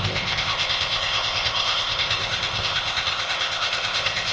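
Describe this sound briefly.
HO-scale model diesel switcher locomotive running along the track.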